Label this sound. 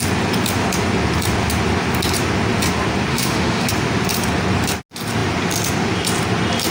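knife chopping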